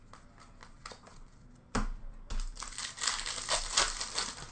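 Crinkling and rustling of a foil trading-card pack wrapper and cards being handled. It is faint at first and gets louder with several sharp crackles from about two seconds in.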